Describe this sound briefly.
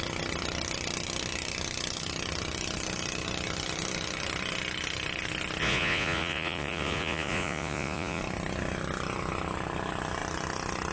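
An engine running steadily at idle, with a hiss over it that swells and fades.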